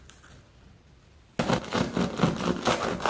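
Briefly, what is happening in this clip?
Crisp crust of fried gnocco fritto crackling and crunching as a piece is cut and broken open. A couple of light clicks come first.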